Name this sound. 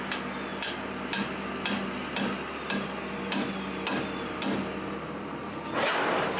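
hammer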